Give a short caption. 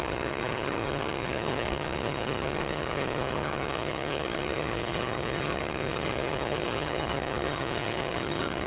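McDonnell Douglas MD-11F freighter's jet engines running steadily as it rolls along the runway after landing: a dense, even jet noise with a thin steady high whine on top.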